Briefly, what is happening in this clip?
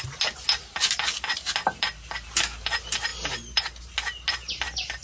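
Wood fire crackling under a clay cooking pot.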